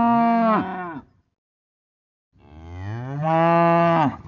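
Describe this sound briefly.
Dairy cattle mooing: several overlapping moos with a run of sharp clicks among them.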